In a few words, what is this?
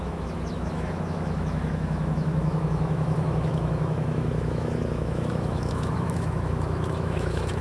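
engine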